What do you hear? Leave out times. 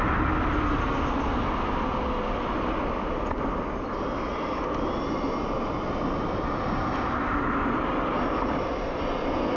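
Dualtron X Limited electric scooter riding fast on asphalt: steady wind buffeting on the microphone and tyre rumble, with faint high whining tones that come and go.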